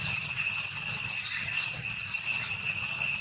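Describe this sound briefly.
Insects droning in several high, steady tones.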